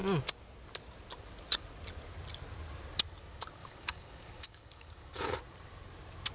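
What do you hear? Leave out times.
Close-up eating sounds of a raw green cactus pad being bitten and chewed: crisp, wet crunches and clicks scattered throughout.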